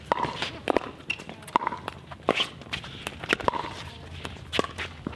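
Pickleball rally: a string of sharp pops, roughly every half second, as paddles strike the hollow plastic ball, with players' footsteps on the hard court in between.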